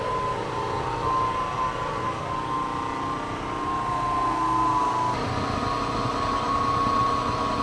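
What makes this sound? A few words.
vacuum cleaner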